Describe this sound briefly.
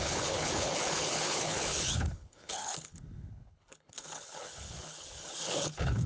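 DeWalt half-inch cordless drill spinning an 8-inch KDrill ice auger through the ice.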